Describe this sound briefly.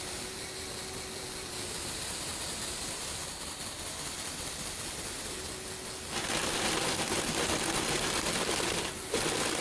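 Lego Technic tracked vehicle's electric motors and gear trains whirring as it crawls on its tracks and works its tilting platform.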